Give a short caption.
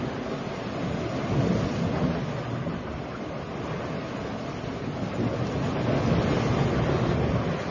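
Ocean waves crashing.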